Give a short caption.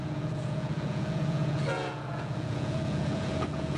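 Diesel-electric freight locomotives running as they pass close below.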